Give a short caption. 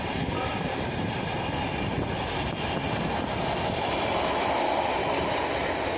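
Wagons of a Freightliner intermodal container train rolling steadily past on the rails.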